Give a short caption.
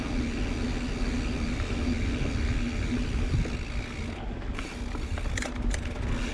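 Mountain bike being ridden on a dirt trail: wind rushing over the microphone, with the tires rolling along with a steady hum and scattered small rattles and clicks.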